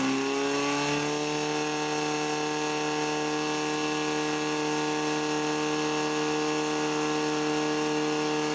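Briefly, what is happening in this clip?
Portable fire pump engine running hard as it pumps water to two hose lines spraying at targets.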